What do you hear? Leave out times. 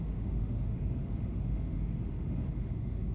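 Boeing 737-800 cabin noise on final approach, heard from a window seat over the wing: a steady low rumble of the CFM56 turbofans and the airflow around the extended flaps. A faint steady whine sits above it.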